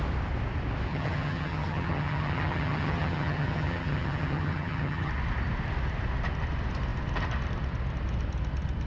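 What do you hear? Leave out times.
Motorcycle engine running steadily under way, with a constant rush of wind and road noise.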